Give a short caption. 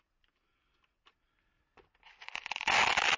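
Handling noise close to a plane-mounted camera's microphone: the model plane rustles and scrapes as it is carried and set down inside a vehicle.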